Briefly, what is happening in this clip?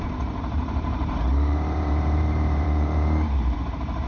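Motorcycle riding in slow city traffic: engine running under a steady low wind rumble on the microphone.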